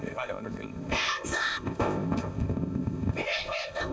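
Steady wind rumbling on the microphone, with people talking in the background twice.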